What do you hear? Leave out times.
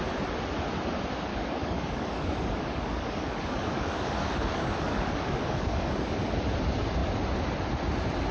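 Low surf breaking and washing up a sandy beach, a steady rush of waves.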